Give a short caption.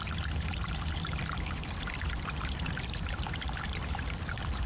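Running water splashing steadily, with a fine spatter of droplets over a low rumble underneath.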